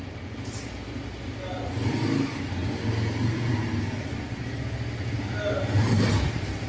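Bajaj Pulsar motorcycle engine running as the bike is ridden up close, revving and getting louder, loudest a little after five and a half seconds in.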